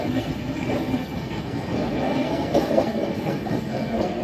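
Indian Railways passenger coaches rolling past, their steel wheels running on the rails with a steady, continuous noise.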